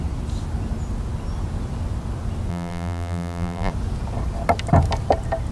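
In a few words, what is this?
waterfowl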